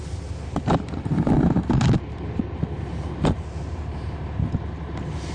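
Cummins ISL9 diesel engine of a NABI transit bus running steadily, heard from the rear seats. A few sharp knocks come about half a second in and again about three seconds in, with a louder rattling stretch around one to one and a half seconds in.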